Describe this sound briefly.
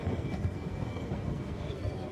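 Narrow-gauge steam train running in close by: locomotive and carriages rumbling, with the rapid clicking of wheels on the rails.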